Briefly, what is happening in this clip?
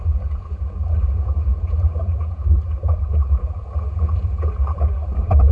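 Water washing and splashing past the hulls of a small sailing trimaran under way, over a low rumble on the microphone.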